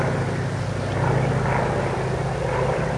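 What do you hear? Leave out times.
Single-engine propeller aircraft flying overhead, its engine droning steadily and swelling and easing as it passes.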